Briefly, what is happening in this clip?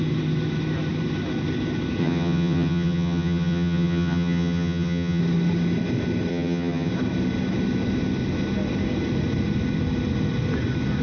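Airliner's jet engines running steadily at low power as the plane taxis, heard inside the cabin as a constant hum with a thin high whine.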